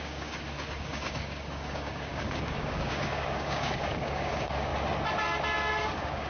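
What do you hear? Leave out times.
Diesel-hauled passenger train passing at speed.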